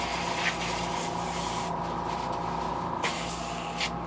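Airbrush spraying paint in two bursts of hiss, the first about two seconds long, the second shorter about three seconds in, over a steady background hum.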